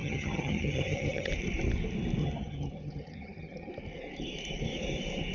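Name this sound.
scuba regulator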